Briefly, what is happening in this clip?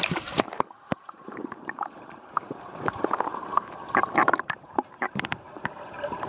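Swimming-pool water heard through an underwater camera: sloshing and gurgling with many knocks and clicks as a swimmer moves.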